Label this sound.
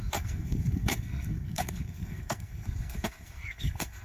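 hoe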